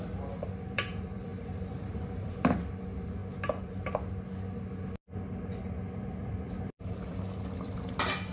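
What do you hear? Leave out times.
Cookware sounds: a metal utensil clinking and scraping in a pan, over a steady low hum.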